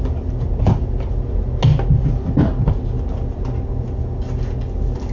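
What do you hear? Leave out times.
Trading cards and packaging being handled on a table.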